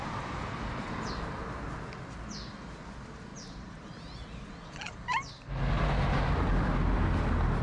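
White street cat giving a few short meows. About five and a half seconds in, a louder, low noise starts as the cat begins eating dry kibble from a bowl.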